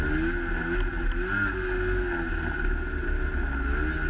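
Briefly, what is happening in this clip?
Snowmobile engine running under riding load, its pitch rising and falling again and again as the throttle is worked. A steady high whine runs under it.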